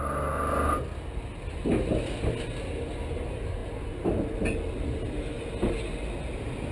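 Clayton CB40 battery electric locomotive running slowly over the track, heard from between the rails. A steady high tone and low hum stop about a second in, then a rumble with several sharp knocks at uneven intervals as the locomotive passes overhead.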